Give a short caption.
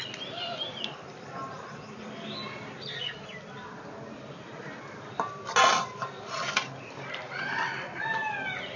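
Steel ladle clinking and scraping against an aluminium cooking pot and steel rice plates as fish curry is served.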